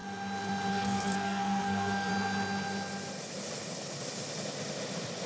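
Westland Sea King search-and-rescue helicopter running on the ground with its rotors turning: a steady turbine whine and rotor noise that fades in at the start. Its tone shifts a little past halfway, as a high thin whine comes in and the lower steady tones drop away.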